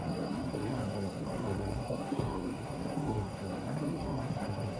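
Electric snack-food extruder for corn chiki puffs running steadily, its motor and belt-driven screw turning with a constant hum and a thin high whine. The machine is being fed at the start of a run, before any extruded product has come out of the die.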